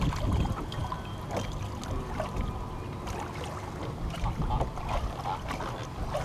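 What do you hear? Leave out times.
Wind rumbling on the microphone over choppy lake water lapping at a small boat, with scattered light clicks and knocks from the hull and fishing line being handled.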